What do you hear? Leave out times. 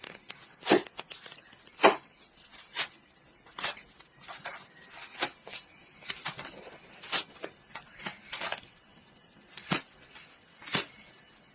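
Cat tearing up toilet paper with its teeth.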